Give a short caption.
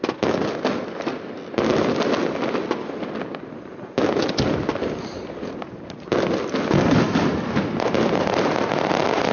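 Aerial firework shells bursting one after another, each a sudden bang that fades away.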